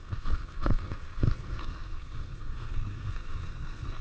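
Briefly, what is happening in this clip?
Mountain bike being ridden over a dirt cross-country trail: a steady rumble from the tyres and frame, with sharp knocks and rattles as it hits bumps.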